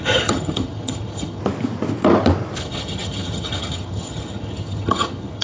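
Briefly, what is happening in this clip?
Rubbing as a clear-mount rubber stamp on an acrylic block is wiped clean with a cloth and re-inked with a stamp pad.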